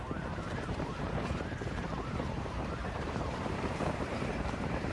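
Wind buffeting the microphone: a loud, steady low rumble with no clear events.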